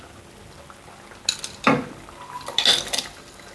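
A few short knocks and scrapes of a plate against a cooking pot as lumps of jaggery are tipped into the curry, the loudest clatter about two and a half seconds in.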